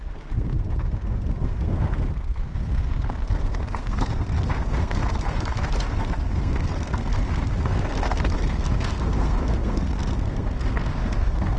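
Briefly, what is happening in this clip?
Wind rushing over an action camera's microphone as a mountain bike rides a rough trail, with a steady stream of small clicks and rattles from the tyres and bike over the ground.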